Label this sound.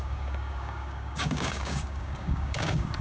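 trash rummaging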